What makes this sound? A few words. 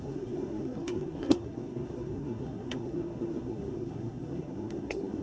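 air filter box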